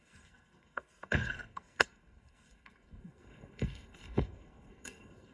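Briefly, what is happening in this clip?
Slotted metal skimmer clinking and knocking against a ceramic plate as boiled khinkali dumplings are set down. There are a handful of separate knocks.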